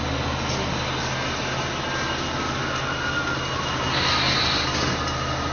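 HO-scale model trains running: a steady hum and hiss with thin high whines, and a brief brighter high tone about four seconds in.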